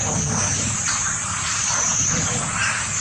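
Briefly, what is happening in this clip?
Outdoor ambience: a steady, high-pitched insect drone with faint scattered chirps over it.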